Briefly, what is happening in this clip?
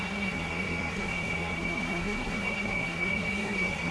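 Steady helicopter noise heard from aboard.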